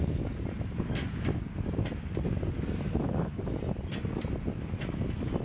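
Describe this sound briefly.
Boxcars of a freight train rolling past: a steady rumble of steel wheels on rail, with repeated clicks as the wheels cross rail joints.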